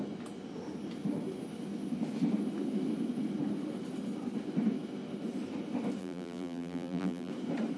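Ride noise inside an economy-class passenger coach of a moving train: a steady rumble of wheels on rails, with a few scattered clicks and knocks.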